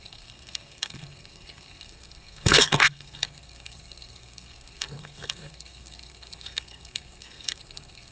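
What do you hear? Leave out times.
Sharp clicks and taps heard through an underwater fishing camera's waterproof housing on the seabed.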